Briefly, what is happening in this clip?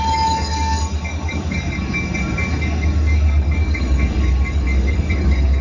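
Wisconsin & Southern diesel locomotive sounding its horn for a grade crossing: a long blast, a short blast.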